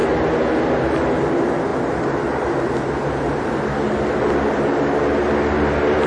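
Underground recording of a steady, loud, motorcycle-like engine drone, with a deeper rumble building near the end. The uploaders take it for machinery at work in a North Korean infiltration tunnel; its real source is disputed.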